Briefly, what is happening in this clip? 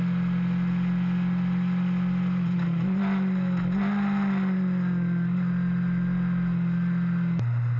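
Onboard sound of a Skip Barber open-wheel race car's engine running at steady revs.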